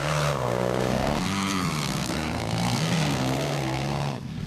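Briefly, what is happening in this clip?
Classic twinshock motocross bikes racing, several engines revving up and down as they accelerate over the track.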